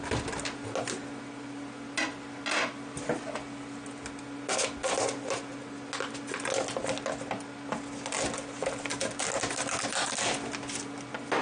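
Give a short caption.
Unpacking noises from a 3D printer's packaging: irregular clicks, knocks and short rustles of cardboard, foam and plastic wrap as the printer is handled out of its box and set on a bench.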